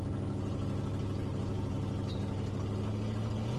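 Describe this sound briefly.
Bog truck's engine heard from inside the cab, running steadily.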